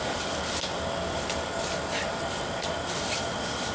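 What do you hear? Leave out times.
Footsteps climbing a steep slope of dry leaves and twigs: a few sharp, separate crackles and snaps over a steady hiss.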